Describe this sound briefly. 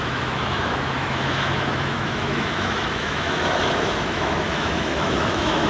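Road traffic noise.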